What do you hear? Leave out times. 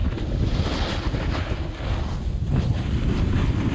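Wind rushing over a handheld camera's microphone during a snowboard descent, with the board's edges scraping and hissing over packed snow, the scraping swelling and easing as he turns.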